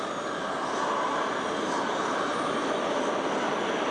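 New York City Subway R160 train pulling into an underground station: a loud, steady rumble of wheels on rail, with a faint tone running through it.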